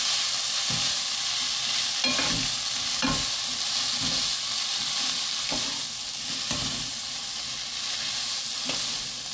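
Shredded bellflower root stir-fried with two wooden spatulas in a nonstick wok, sizzling steadily in oil on the pan's residual heat after the burner is switched off. Wood knocks and scrapes on the pan come at irregular moments, the two sharpest about two and a half and three and a half seconds in.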